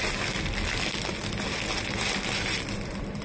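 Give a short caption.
Thin plastic bag crinkling softly as the air is squeezed out and the bag is twisted shut, with a few sharper crackles now and then.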